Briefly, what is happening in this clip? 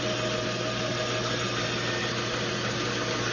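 Band saw running steadily while a solid wood blank is fed into the blade, ripping a long kerf cut along the rip fence.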